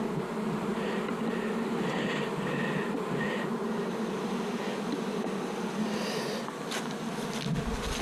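Honeybees buzzing around an open hive as it is worked, a steady continuous hum. A few faint clicks and a soft low thump come near the end.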